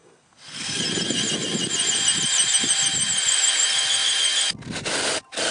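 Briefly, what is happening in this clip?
Cordless drill boring into an oak roof timber.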